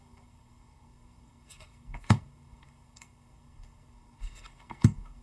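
Paper flash cards being flipped through by hand: two sharp snaps about two and a half seconds apart, each after a faint slide of card against card, over quiet room tone with a faint steady hum.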